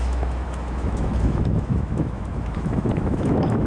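Wind buffeting the camcorder's microphone: a steady low rumble that turns gusty and choppy about one and a half seconds in.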